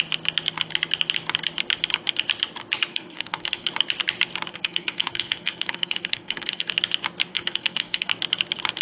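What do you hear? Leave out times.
Rapid continuous typing on a mechanical keyboard: TTC Wind linear switches with lubed POM stems in a Frog by Geonworks board with an aluminum plate and CRP R4 keycaps, a dense stream of keystrokes.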